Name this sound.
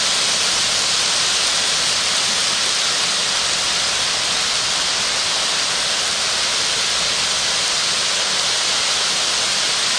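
rain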